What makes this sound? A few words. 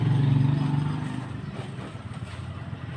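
engine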